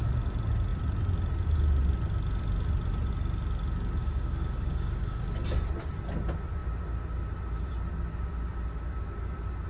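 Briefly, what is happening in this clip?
A Mitsubishi Fuso Aero Ace bus's diesel engine and road rumble heard from inside the cabin while driving, slowly getting quieter, with a faint steady high whine throughout.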